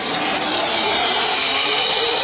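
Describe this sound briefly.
Zip-line trolley pulley running along the steel cable as a rider sets off: a few clicks at the launch.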